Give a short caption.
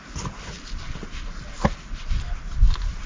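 Boots stepping over rocky ground: irregular scuffs and clicks of footsteps.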